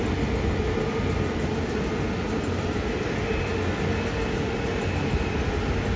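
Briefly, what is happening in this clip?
Jet airliner engines running: a steady rumble with high whining tones held over it.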